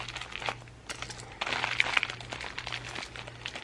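Plastic mailer wrapping crinkling and crackling as a small package is cut with scissors and pulled open by hand, growing louder about one and a half seconds in.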